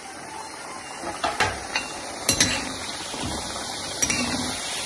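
Metal slotted spoon clinking sharply against a metal kadhai a few times while turning pieces of moong dal namkeen deep-frying in hot oil. Under the clinks runs the steady hiss of the frying oil, which grows louder in the first second.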